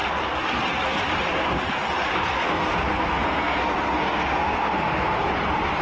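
Jet airliner on final approach with its landing gear down, passing low: the engines make a loud, steady rush with a faint whine running through it.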